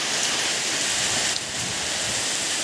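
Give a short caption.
Heavy typhoon rain pouring down with strong wind gusting, a steady loud rush with brief surges.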